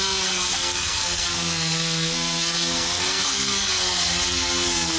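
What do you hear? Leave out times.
Two-stroke chainsaw held at high revs.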